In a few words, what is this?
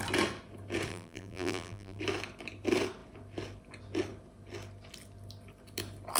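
chewing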